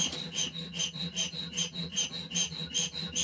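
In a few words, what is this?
hacksaw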